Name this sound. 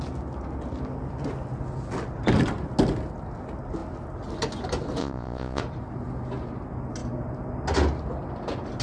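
straps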